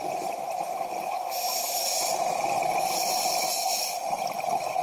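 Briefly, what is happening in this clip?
Scuba diver breathing through a regulator underwater.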